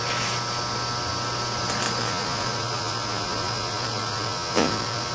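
Steady low electrical hum of room tone, with two faint soft touches, about one and a half seconds in and near the end.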